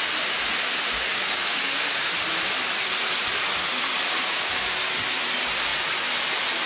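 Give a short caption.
A tall waterfall pouring down a rock face into a plunge pool: a steady, even rushing hiss.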